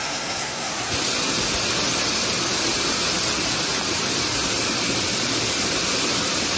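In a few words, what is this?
waterfall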